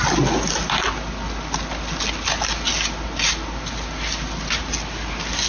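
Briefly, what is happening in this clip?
Kirkland Stretch-Tite plastic cling wrap crinkling and tearing as hands wrap spam musubi.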